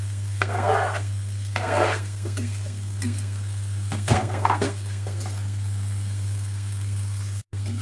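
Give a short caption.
Finely chopped red onions dropping into hot ghee and butter in an iron karahi and sizzling.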